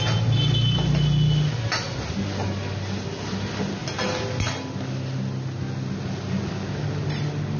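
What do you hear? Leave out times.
Steel spoon stirring and scraping a frying mix of onion, grated carrot and tomato in a cast-iron kadai, with a steady sizzle and several sharp clinks of the spoon against the pan.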